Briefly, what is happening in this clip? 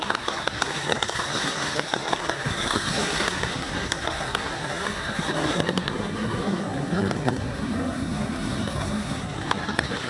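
Blade 350QX quadcopter's motors and propellers humming from on board, the pitch shifting as it manoeuvres, with many firework pops and crackles.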